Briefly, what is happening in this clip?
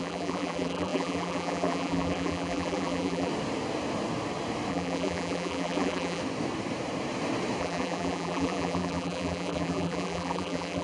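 Waterfall rushing steadily: an even, unbroken noise of falling water from Brandywine Falls.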